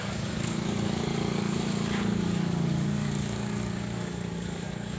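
A small engine passing by with a steady hum. It grows louder for about two seconds, then slowly fades away.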